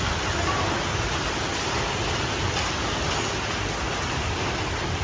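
Steady rain falling on wet tiled paving and foliage: a continuous even hiss, with a low rumble underneath.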